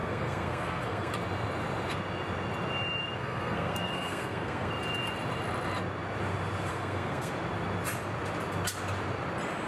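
Car assembly plant floor noise: a steady machinery din with a low hum, scattered sharp clicks and clanks, and a thin high tone for a couple of seconds about two and a half seconds in.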